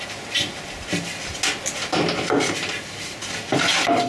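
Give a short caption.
Wooden boards knocking and scraping as an upright board is pushed down onto a flat board at a biscuit joint: a string of sharp wooden knocks.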